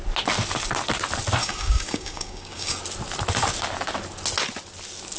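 A string cat-wand toy rustling as it is dragged across a foam play mat, with scattered sharp taps as a cat pounces and bats at it.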